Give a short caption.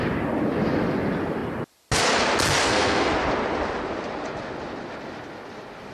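Rumble of a brick chimney being felled by explosives and crashing down.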